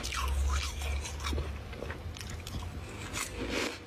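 Mouthful of freezer frost being bitten and chewed: a run of sharp, crisp crunches, over a steady low hum.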